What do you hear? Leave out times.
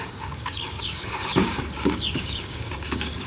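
Birds chirping and calling, many short quick notes overlapping.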